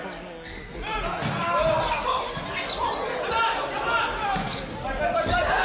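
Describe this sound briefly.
A volleyball rally in an indoor arena: several sharp smacks of hands striking the ball (serve, passes, set, spike), with shouting voices throughout and the reverberation of a large hall.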